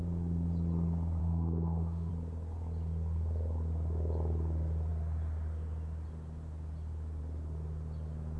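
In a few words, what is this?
machine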